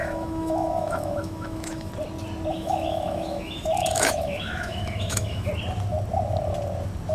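Birds calling in a string of short repeated notes, with sharp scraping clicks as a climbing perch is scaled against an upright boti blade; the loudest scrape comes about four seconds in.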